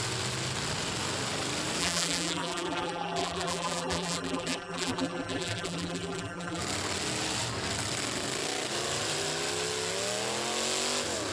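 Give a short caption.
V6 and V8 demolition derby car engines running loud and steady, revving up and down in several pitch glides.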